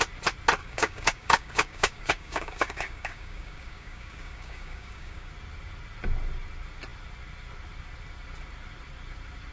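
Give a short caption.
A tarot deck being shuffled by hand.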